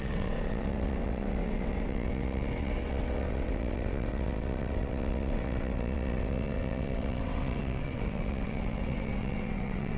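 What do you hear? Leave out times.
Honda CRF300L's single-cylinder engine running while the bike is ridden, heard from the rider's seat. Its pitch rises and falls as it speeds up and eases off.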